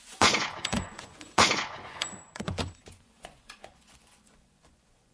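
Handgun firing: about five loud shots in quick succession over roughly two and a half seconds, each with a short ringing tail.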